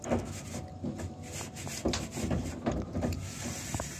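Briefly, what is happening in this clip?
A long straight edge scraping back and forth across freshly applied cement plaster on a ceiling to level it: a gritty rubbing in repeated strokes.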